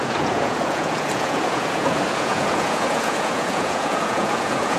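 Steady rushing and splashing of seawater against and around a small open boat.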